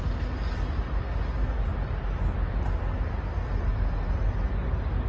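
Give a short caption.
Steady low rumble of outdoor city ambience.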